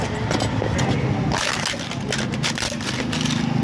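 Crisp roasted papad cracking and snapping as it is broken up by hand: a run of sharp dry cracks starting about one and a half seconds in, with more near the end.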